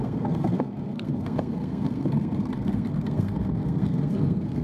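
Hard plastic wheels of a children's pull wagon rolling over asphalt: a steady rumble with small clicks and rattles.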